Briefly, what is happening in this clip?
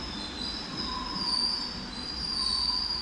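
Madrid Metro Serie 2000 train running into the station and braking to a stop.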